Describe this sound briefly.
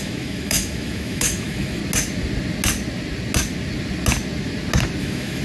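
Club hammer driving a metal ground stake into lawn.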